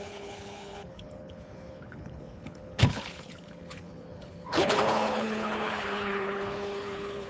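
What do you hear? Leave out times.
Proboat StealthWake 23-inch deep-V RC boat's brushed electric motor whining at speed on a 2S LiPo, with water spray off the hull; the pitch rises and falls with the throttle. The whine cuts out briefly, later eases off, and there is a single sharp click before it comes back up loud.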